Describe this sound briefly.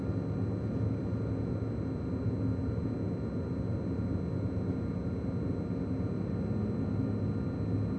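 Steady running noise inside the cab of an ÖBB class 1116 Taurus electric locomotive under way: an even rumble with several constant hums and whines from the drive.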